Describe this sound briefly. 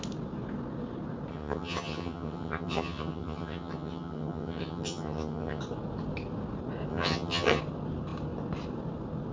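Close-miked bites and crunchy chewing of dry, brittle white clay chunks.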